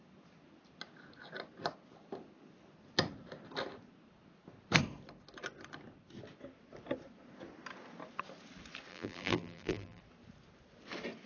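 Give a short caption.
Small metal clinks and clicks of a light steel safety chain and screw eye being handled and twisted into wooden door boards, with a scatter of sharper knocks of metal on wood.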